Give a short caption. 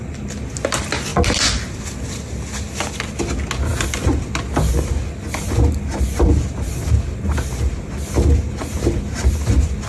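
A letterpress ink roller being wiped clean with a rag as it rests in a wooden crate.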